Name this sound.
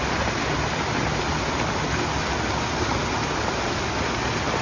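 stream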